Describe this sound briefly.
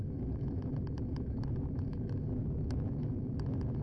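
Riding noise from a bicycle on the road, picked up by a handlebar-mounted action camera: a steady low rumble of wind on the microphone and tyres on tarmac, with scattered small clicks and rattles throughout.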